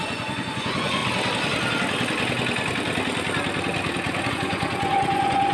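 An engine running steadily with a rapid, even pulse; a thin steady tone joins in about two-thirds of the way through.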